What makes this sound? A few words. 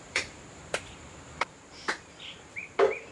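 footsteps and dishes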